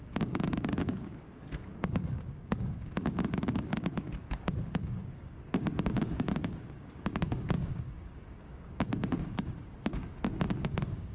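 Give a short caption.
Aerial fireworks display: rapid volleys of sharp shell bursts in quick clusters, with low booms between them.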